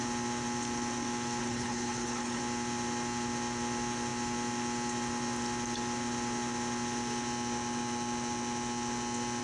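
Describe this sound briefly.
Steady electrical mains hum, a constant buzz of several fixed tones that does not change.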